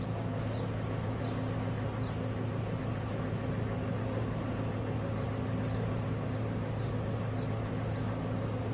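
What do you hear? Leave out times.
A steady, even mechanical hum with a few faint, short high ticks scattered through it.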